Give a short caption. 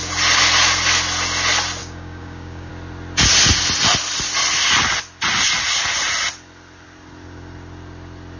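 Compressed-air blow gun hissing in three long blasts while dirt is blown out of a chainsaw.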